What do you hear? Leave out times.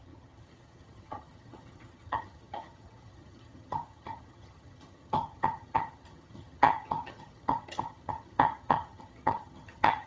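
Screwdriver turning screws out of a laser printer's plastic top frame.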